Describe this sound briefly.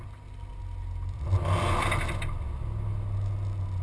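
Turbocharged 2011 Mustang GT's 5.0 V8 idling roughly as it waits to stage.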